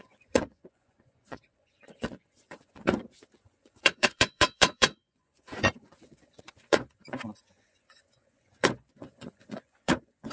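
Sharp metallic clinks and knocks of tools and parts on a small air-cooled single-cylinder walk-behind engine being worked on by hand. They come at irregular intervals, with a quick run of about half a dozen clicks near the middle.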